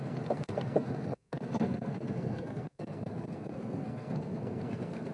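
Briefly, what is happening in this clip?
Open 4x4 game-drive vehicle driving along a dirt track: steady engine and road rumble.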